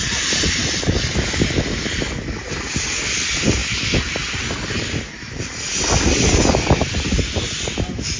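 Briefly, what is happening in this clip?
Small saddle-tank steam locomotive moving off with its cylinder drain cocks open: a steady hiss of escaping steam, with uneven low chuffs from the exhaust beneath it.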